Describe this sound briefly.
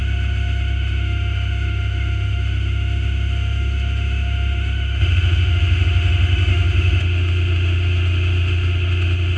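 Suzuki Intruder C800's V-twin engine running steadily at cruising speed on the road.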